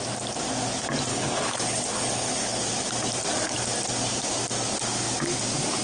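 Pot of chicken and potato soup simmering, with small bubbles popping at irregular moments over a faint low hum.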